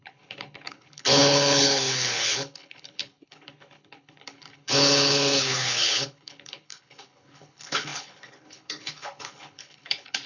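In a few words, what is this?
drill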